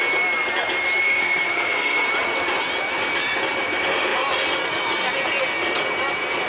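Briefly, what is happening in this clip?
Severn Lamb park ride train running as it pulls away.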